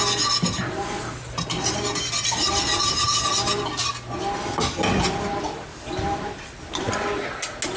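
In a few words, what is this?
stirring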